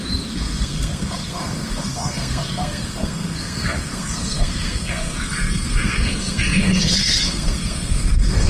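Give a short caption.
Birds calling.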